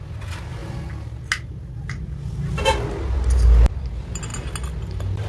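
Small metal clicks and clinks of motorcycle carburettor parts being handled and fitted together: the slide going back into the carburettor body and the top cover being seated. A dull low thump ending in a sharp knock comes just before three and a half seconds in, followed by a quick run of light ticks, over a steady low rumble.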